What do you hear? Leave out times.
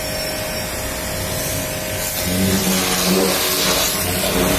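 Pressure washer running: its motor and pump hum steadily under the hiss of the water jet striking the car.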